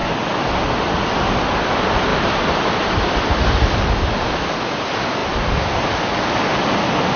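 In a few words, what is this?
ocean waves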